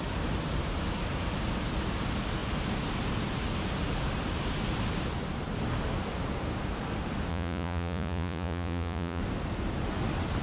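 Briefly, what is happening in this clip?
Steady rushing roar of a mountain waterfall and its cascading creek, unbroken throughout.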